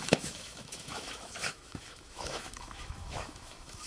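Two Boston terriers scampering and tussling over a toy on dry grass: scattered rustling and scuffing, with a sharp knock a moment in.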